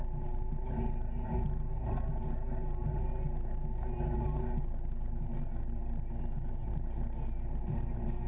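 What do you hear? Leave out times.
Honda Pioneer 700-4 side-by-side's single-cylinder engine and drivetrain running steadily while driving, heard from inside the cab as a loud, even rumble.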